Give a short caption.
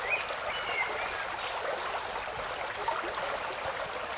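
A steady rushing noise, like running water, with a few brief high chirps and scattered faint clicks.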